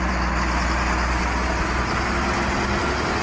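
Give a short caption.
Road traffic, with the low hum of heavy truck engines, rising and easing off as a truck drives past.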